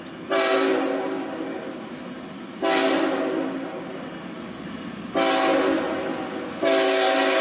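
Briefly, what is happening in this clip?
Air horn of Norfolk Southern ET44AC locomotive No. 3672 sounding a horn show as it approaches a crossing.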